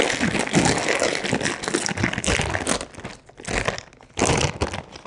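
Plastic potato chip bag being pulled open and crinkled: dense crinkling for about three seconds, then a few shorter rustles of the bag.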